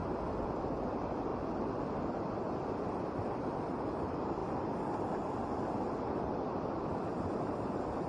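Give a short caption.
Fast mountain stream rushing steadily through rocky pocket water, an even, unbroken water noise.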